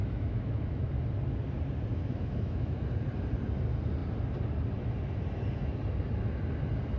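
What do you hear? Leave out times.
Steady low rumble of city traffic and street noise, without a clear single event.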